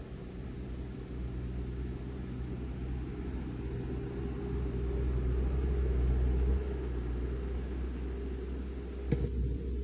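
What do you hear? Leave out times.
Heavy diesel trucks driving past slowly.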